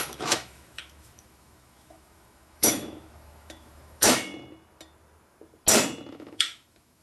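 Hammer tapping a punch to drive a dowel pin into an aluminium Harley-Davidson panhead cylinder head: a series of sharp metallic strikes spaced about a second or more apart, a few followed by a brief ring.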